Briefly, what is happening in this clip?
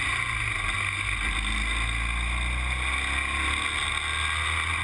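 Continuous loud noise of a vehicle travelling on a road.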